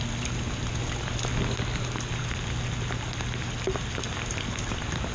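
Rain falling, with single drops ticking at irregular moments over a steady hiss. A steady low hum runs underneath.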